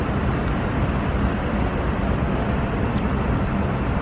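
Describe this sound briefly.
Pesa Swing low-floor tram standing at a stop, its onboard equipment giving a steady low hum.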